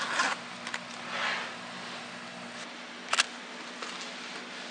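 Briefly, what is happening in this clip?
Nylon crossbody bag being handled.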